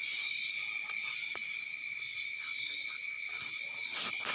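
A steady, high insect-like chirring with short repeated higher chirps. A few sharp clicks about four seconds in.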